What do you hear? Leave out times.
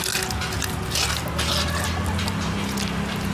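Wet, squishy scraping as a hand gathers coarsely ground masala paste around the basin of a granite grinding stone, with a few soft clicks.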